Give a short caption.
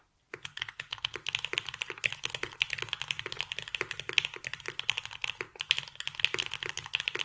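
Mode 80 mechanical keyboard with lubed Everglide Aqua King linear switches on an FR4 plate and GMK keycaps, typed on fast and continuously as a dense stream of key clacks.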